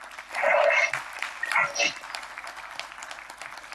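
Applause from a small, scattered audience: separate hand claps heard in a thin patter, loudest about a second in, then settling into a steady, lighter clapping.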